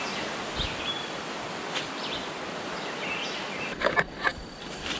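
Steady creekside outdoor ambience with a few short bird chirps. About four seconds in come two sharp clicks a moment apart as the camera is picked up and handled.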